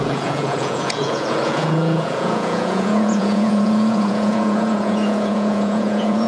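Bass boat's outboard motor revving up to power the boat onto its submerged trailer, its pitch climbing about one and a half seconds in and then holding steady and higher, with the propeller churning the water.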